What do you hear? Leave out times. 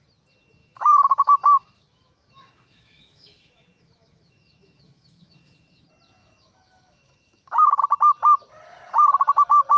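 Zebra dove (perkutut) cooing.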